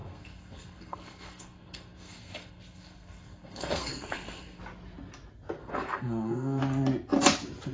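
Vintage 1979 Tusc JT450 amplifier and 4x12 cabinet humming steadily at idle, with faint handling clicks. An instrument cable is being plugged into channel two's input: a louder knock about three and a half seconds in, a short low pitched sound, then a sharp pop near the end.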